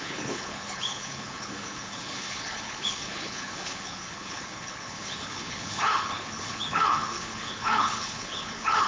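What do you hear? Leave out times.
A crow cawing in two bouts.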